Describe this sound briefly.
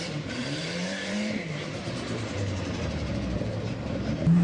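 Turbocharged car engines from three cars in turn.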